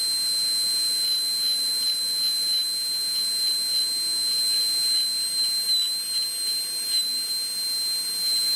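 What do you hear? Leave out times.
High-speed air-turbine dental handpiece (airotor) with a 330 bur running with a steady high-pitched whine and air hiss as it cuts the outline of a Class I cavity in a model molar, connecting the depth-cut pits.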